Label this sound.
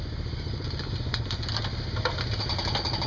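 truck engine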